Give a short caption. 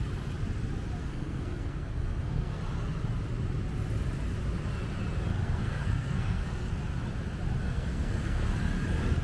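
Steady road traffic: a constant low rumble of passing vehicles.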